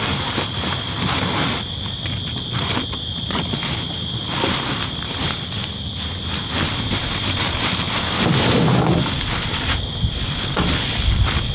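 Nylon tarp and paracord rustling, with small clicks, as a backpack is wrapped and tied, over a steady high insect chorus. A louder rustle comes about eight and a half seconds in and a sharp click a couple of seconds later.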